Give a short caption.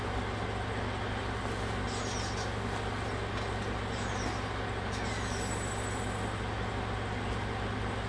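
Steady low hum under a constant background rush, with faint short high chirps here and there.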